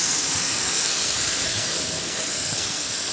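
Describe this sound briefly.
Oxy-fuel cutting torches on a CNC profile gas cutting machine hissing steadily as they burn through steel plate.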